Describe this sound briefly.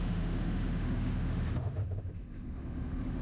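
JCB 4CX backhoe loader's diesel engine running steadily under hydraulic load while the backhoe digs and slews, heard from inside the cab.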